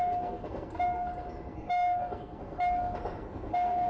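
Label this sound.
crossing bell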